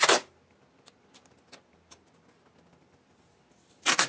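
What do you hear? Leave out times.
Masking tape being pulled and torn in several short rips.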